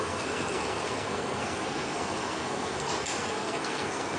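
Whole chicken frying in hot oil in a steel pan on an induction cooker: steady sizzling and bubbling, with a couple of faint pops about two and a half seconds in and a short louder sound at the very end.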